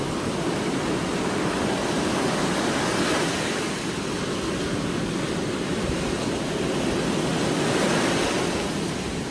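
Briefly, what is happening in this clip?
Rough surf breaking on a sandy beach.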